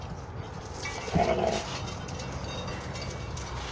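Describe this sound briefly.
Two red-nose pit bulls playing roughly at close range.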